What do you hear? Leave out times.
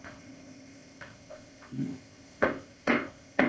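Hammer blows on metal under the engine.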